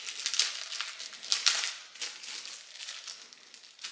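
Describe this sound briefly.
Parts packaging crinkling and rustling in the hands as a new camshaft seal is unwrapped from its wrapper and plastic bag, in irregular bursts of crackle.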